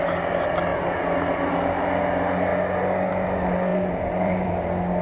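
Lada Niva's engine running under load on an uphill climb, its pitch holding fairly steady.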